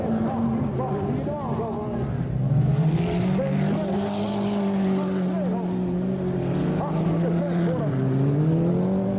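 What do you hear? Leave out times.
Several autocross race cars running hard on a dirt track, their engines revving up and dropping back again and again through gear changes and corners, with more than one engine heard at once.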